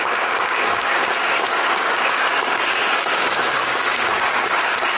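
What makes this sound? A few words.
applause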